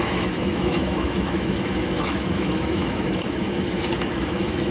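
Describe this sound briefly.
Close-up chewing of a mouthful of cured pork belly with fermented tofu: wet, squishy mouth sounds over a steady low hum.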